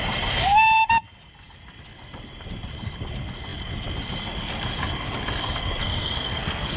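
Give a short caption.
Albert Barnes 4-4-2 steam locomotive running on 15-inch gauge track, heard from the footplate.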